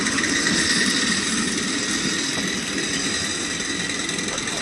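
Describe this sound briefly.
Aster Hobby 'Lion' live-steam model locomotive running with its carriages on gauge 1 garden track: steam hissing steadily, with the rolling of the train on the rails.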